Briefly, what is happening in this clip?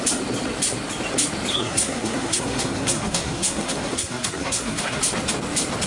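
Steam train under way, heard from a carriage window close behind the locomotive, a GWR Prairie 2-6-2 tank.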